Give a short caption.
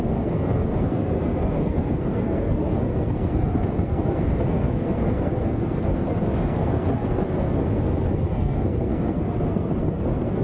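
Short-track stock car's engine running hard at racing speed, heard through an onboard camera on the car with loud wind and road noise mixed in; steady throughout.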